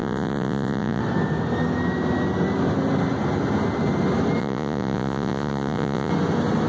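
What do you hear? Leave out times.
Haul truck's diesel engine running under way, heard from inside the cab.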